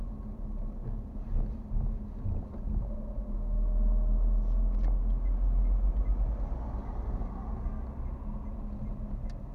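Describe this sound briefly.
Low rumble of a car's engine and tyres heard from inside the cabin while driving.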